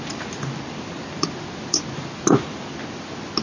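Sparse clicks of a computer keyboard and mouse while code is edited: about seven short clicks spread irregularly, the loudest near the middle and a quick pair near the end.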